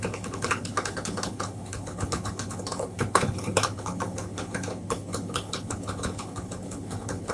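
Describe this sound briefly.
Fast typing on a Ducky One 2 Mini 60% mechanical keyboard: a quiet, continuous, irregular patter of key clicks with a few louder strokes, picked up by a clip-on mic on the typist's shirt. A faint steady low hum sits underneath.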